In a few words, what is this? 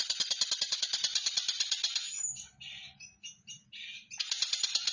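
kingfisher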